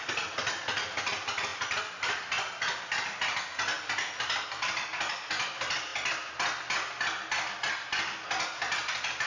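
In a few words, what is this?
motorcycle engine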